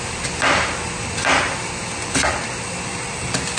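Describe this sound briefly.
Chef's knife chopping a red onion into large cubes on a cutting board.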